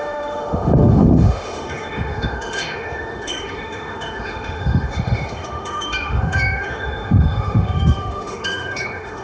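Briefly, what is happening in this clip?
Large metal tubular wind chimes ringing continuously in gusty wind, many long overlapping tones struck over and over.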